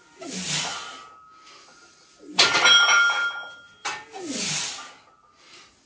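Forceful breaths of a lifter straining through a heavy barbell deadlift set at 180 kg, three hard blows about two seconds apart, with a faint metallic ring from the loaded barbell's plates.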